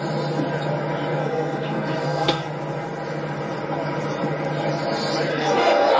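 A golf wedge striking the ball on a pitch shot: one sharp click about two seconds in, over a steady hum of television audio heard through a TV speaker. Voices rise near the end.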